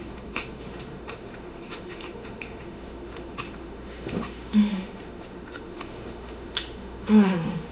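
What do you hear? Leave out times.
Close-up chewing and wet mouth sounds of a person eating gravy-covered fries: a run of small clicks and smacks, with a few brief voice sounds in between.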